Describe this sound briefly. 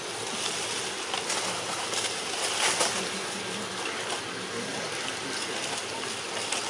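Leaves and twigs rustling and pattering as a macaque forages through the undergrowth.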